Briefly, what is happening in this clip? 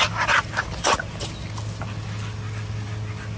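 Pit bull puppy chewing raw chicken.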